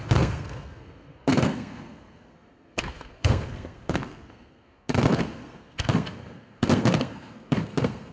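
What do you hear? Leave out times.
Fireworks display.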